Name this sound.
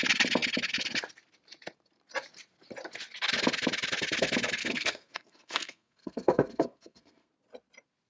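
drill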